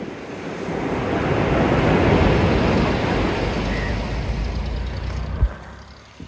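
A sea wave breaking and washing up the beach: a rushing noise that swells, peaks, then fades away, with one short thump near the end.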